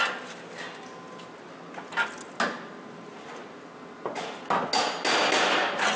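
A few light metallic clicks, then near the end a quick run of hammer blows on sheet metal, about three a second, each with a bright metallic ring.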